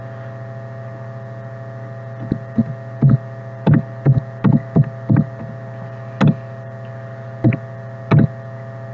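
Computer keyboard keystrokes: about a dozen irregularly spaced taps starting about two and a half seconds in, over a steady low electrical hum.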